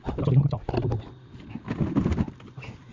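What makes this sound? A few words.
boiler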